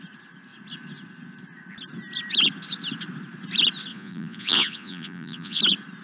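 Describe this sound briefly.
Osprey calling.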